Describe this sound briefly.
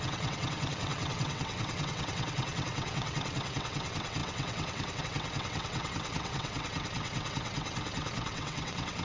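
Stuart triple expansion model steam engine running steadily on compressed air, with a rapid, even beat.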